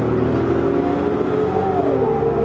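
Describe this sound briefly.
New Flyer D40LF transit bus engine running steadily.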